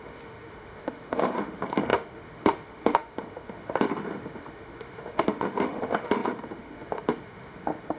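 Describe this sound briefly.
Petstages Cheese Chase plastic ball-track cat toy rattling and clicking as a kitten bats at it and the balls knock around the track: irregular plastic clicks and knocks, some in quick clusters.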